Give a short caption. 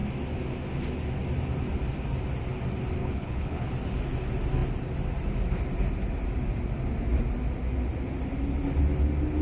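MTR Kwun Tong line Metro Cammell M-Train running, heard from inside the car: a steady rumble of wheels on track.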